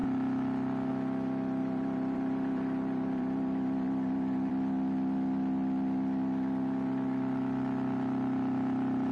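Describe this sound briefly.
Machinery on a tractor-drawn water tank rig running steadily with a strong hum.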